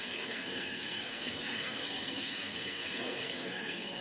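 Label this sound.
hose nozzle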